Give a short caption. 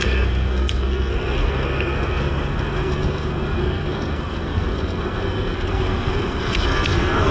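A motor vehicle accelerating past.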